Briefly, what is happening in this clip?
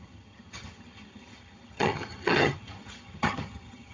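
A utensil scraping and tapping on a ceramic plate as chopped onion, garlic and ginger are pushed off it into a nonstick pot: a run of light clinks and knocks.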